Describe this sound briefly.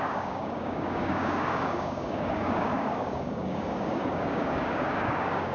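JR West 87-series diesel train (Twilight Express Mizukaze) approaching, its engines running with a steady low hum under a broad rumble.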